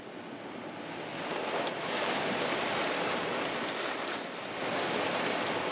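Heavy rain pouring down in a storm, with wind, as a steady hiss that swells about two seconds in and stays strong.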